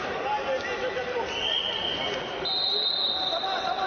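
Voices in a large sports hall, people talking and calling out during a wrestling bout. About one and a half seconds in, a steady high whistle-like tone starts; it jumps higher in pitch a little before the three-second mark and holds.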